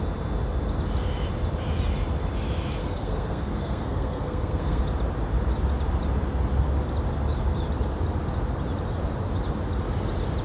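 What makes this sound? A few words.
outdoor ambience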